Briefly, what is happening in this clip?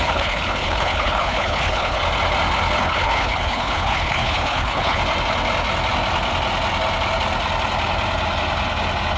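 1978 Ford 8000 dump truck's engine idling steadily.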